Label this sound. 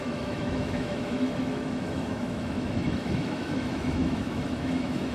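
passenger train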